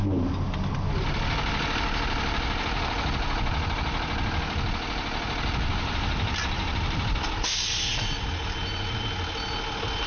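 School bus engine idling with a steady low rumble. About eight seconds in comes a short, loud hiss of released air from the bus's air system.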